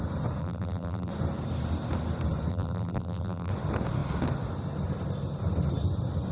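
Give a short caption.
Steady engine drone and road noise of a moving vehicle, heard from on board.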